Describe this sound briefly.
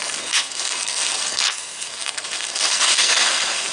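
Thin plastic garbage bag being torn off its roll and handled, crinkling and rustling.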